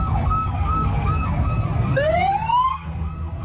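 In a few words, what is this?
police siren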